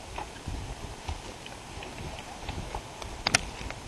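Scattered light knocks and clicks over a low outdoor rumble, the loudest a sharp double click about three and a half seconds in.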